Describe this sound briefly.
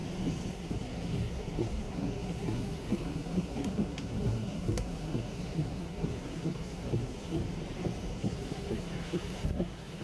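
Steady rumble of road and wind noise inside a moving car in hurricane wind and driving rain.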